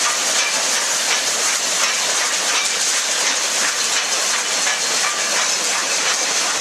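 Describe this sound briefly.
Durango & Silverton narrow-gauge steam train rolling across a steel truss bridge over a rushing river, with a rushing, clattering noise.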